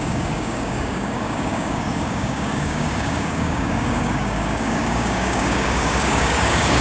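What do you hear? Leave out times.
Outdoor rush of road traffic with a low rumble.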